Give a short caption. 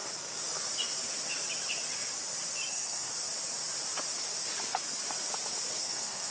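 Steady high-pitched drone of an outdoor insect chorus, with a few faint chirps and scattered sharp clicks.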